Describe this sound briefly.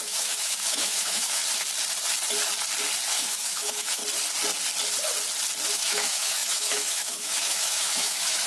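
Freshly added sliced onions sizzling steadily in hot oil in a kadai, together with a tempering of peanuts, dals, garlic and green chillies, while a steel spoon stirs them with scraping clicks against the pan.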